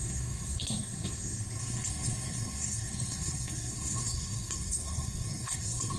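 Sparse faint clicks and light crackles, a handful scattered over several seconds against a quiet steady background: macaques moving on dry leaf litter and stone.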